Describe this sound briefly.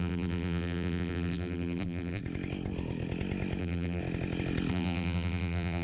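Chainsaw running hard, cutting wood.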